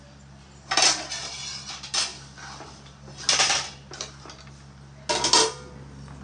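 Metal kitchen utensils, pots and lids clattering as they are picked up and set down: five sharp clanks, some ringing briefly, over a steady low hum.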